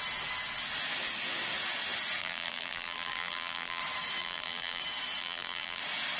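Sawmill band saw ripping a keruing wood plank, a steady high-pitched hiss with a faint whine that holds even through the cut.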